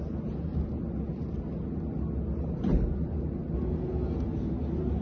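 Steady low rumble of background noise, with a single short knock about three seconds in.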